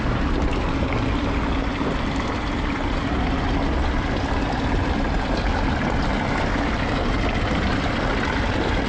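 Water from a stone fountain's spout splashing into its basin, a steady trickle that grows a little louder near the end.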